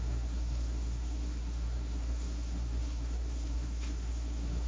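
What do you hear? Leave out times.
Steady background hum and hiss of an old cassette-tape recording: a deep mains-type hum with a few steady tones above it and an even tape hiss, unchanging throughout.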